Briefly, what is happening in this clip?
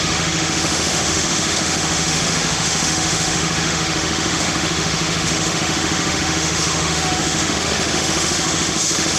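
A steady low mechanical hum, like an engine idling, over a constant even noise.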